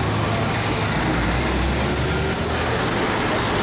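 Heavy truck diesel engines running steadily as yellow crane trucks drive slowly past close by.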